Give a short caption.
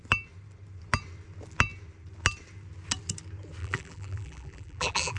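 A hammer striking metal.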